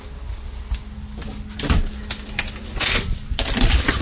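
Handling noise from a handheld camera: scattered light clicks and taps, then a louder rustle about three seconds in and a shorter one near the end.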